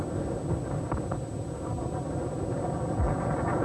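Cricket ground crowd background on a broadcast, growing louder as the ball runs away to the boundary for four. There is a short knock about a second in, bat striking ball.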